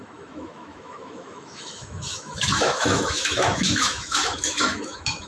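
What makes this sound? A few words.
water splashing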